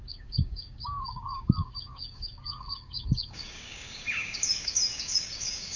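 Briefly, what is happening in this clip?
Several birds calling outdoors: a fast run of high repeated notes and lower warbling calls, over a low rumble with a few soft thumps.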